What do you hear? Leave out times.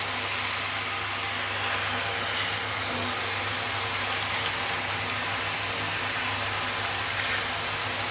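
Handheld pet-grooming shower head with a brush attachment spraying water onto a tiled floor: a steady hiss of running water over a low steady hum.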